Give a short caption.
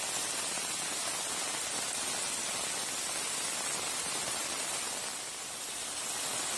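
Heavy rain falling steadily.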